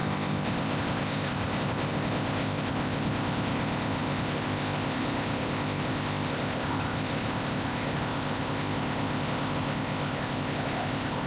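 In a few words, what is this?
engine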